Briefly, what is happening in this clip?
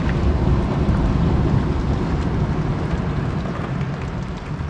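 A boat's engine running steadily as a low rumble.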